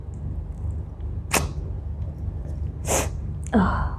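A woman sneezing twice, short and sharp, about a second and a half apart, set off by black pepper she sniffed. A brief vocal sound follows near the end.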